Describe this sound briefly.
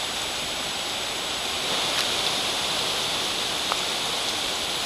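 Steady rushing hiss of tropical-storm wind through the leaves of swaying trees, with a few faint ticks.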